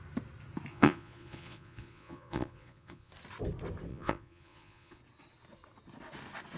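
Scattered knocks and clicks of handling a razor gift box: a plastic cartridge pack and razor being set down and moved on the cardboard box and its insert tray. A sharp knock about half a second in is the loudest, with several lighter knocks after it and soft rustling near the end.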